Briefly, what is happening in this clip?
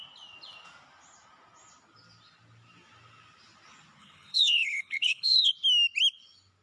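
Oriental magpie-robin (kacer) singing.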